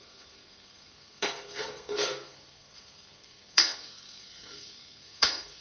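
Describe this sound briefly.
Karonda and green chilli sabji sizzling softly in a kadhai, with sharp metal clanks of a steel plate lid and a steel ladle against the pan as the lid comes off and the vegetables are stirred. A quick cluster of clanks comes early.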